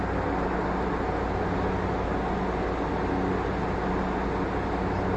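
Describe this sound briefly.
Light-rail train running along the track, heard from inside the driver's cab: a steady rumble of wheels on rail with a constant low hum.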